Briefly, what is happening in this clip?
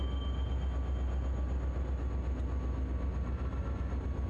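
Diesel locomotive working a rail yard.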